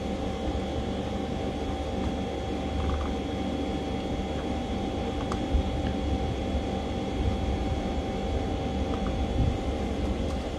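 Steady low mechanical hum with a faint steady whine, like a fan running, and a few faint clicks from a laptop touchpad and keyboard.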